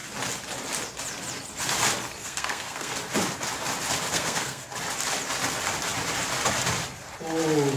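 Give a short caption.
Dry cement powder pouring and sliding out of a paper cement sack onto a heap of sand, with the sack rustling and flapping as it is shaken empty.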